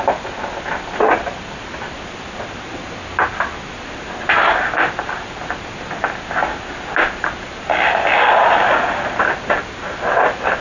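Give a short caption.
Scattered knocks, taps and rustles of handling as a corded drill and a plastic bag of screws are set out on the plywood and OSB floor panels.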